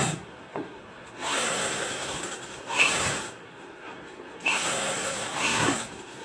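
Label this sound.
sewing machine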